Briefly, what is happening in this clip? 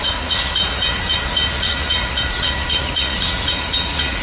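Level-crossing warning bell ringing in quick, even strokes.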